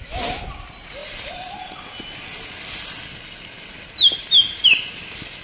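A bird gives three quick, short chirps, each sliding down in pitch, over faint forest background noise.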